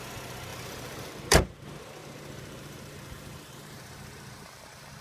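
The hood of a 2017 Buick Enclave slammed shut once, a single loud bang about a second in, over the steady idle of its 3.6-litre V6.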